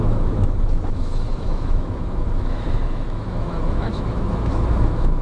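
Road and wind noise inside a moving car at highway speed: a steady, heavy low rumble of tyres and air against the car.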